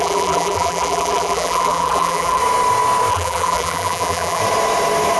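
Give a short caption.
Small handheld hair dryer running steadily, its motor whine and air hiss unbroken.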